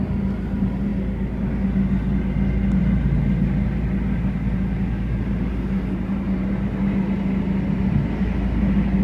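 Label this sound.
helicopter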